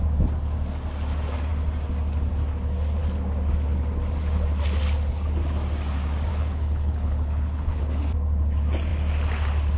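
Jet boat's engine running with a steady low drone under rushing water and wind buffeting the microphone, with a couple of louder splashes about halfway and near the end.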